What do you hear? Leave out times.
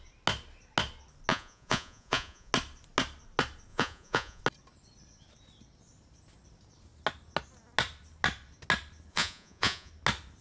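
A blade chopping a wooden stick to a point.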